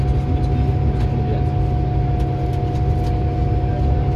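Scania coach heard from inside the passenger cabin: the engine running with a steady low rumble and a steady high whine, with light clicks and rattles from the interior.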